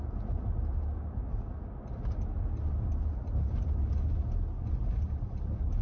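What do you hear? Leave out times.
Cabin road noise of a Toyota Grand Highlander on the move.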